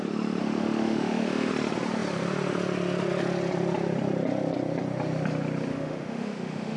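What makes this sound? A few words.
engine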